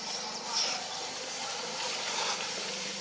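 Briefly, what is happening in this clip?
Outdoor jungle ambience.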